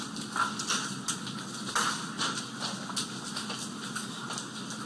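Large hailstones, some the size of golf balls, striking the ground and hard surfaces as sharp, scattered knocks at irregular intervals, the loudest about two seconds in, over a steady faint hiss.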